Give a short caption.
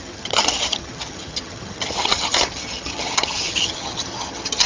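120 roll film being fed by hand into a Hewes steel developing reel: scattered short, scratchy rustles as the film slides along the steel spiral, over a steady hiss.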